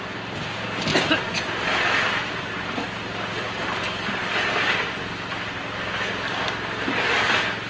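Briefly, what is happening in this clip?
A small engine running steadily, with intermittent voices and sharp knocks from work on the slab.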